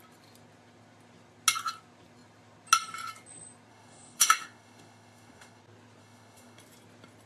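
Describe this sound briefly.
A metal serving spoon clinking and knocking against a glass baking dish as roasted mini peppers are scooped out.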